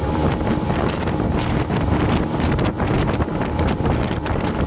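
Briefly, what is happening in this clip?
SJX 2470 jet boat under way, its engine and water jet running steadily, heard from inside the cabin together with a rush of wind and water.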